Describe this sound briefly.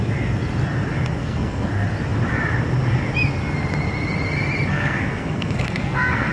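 Crows cawing.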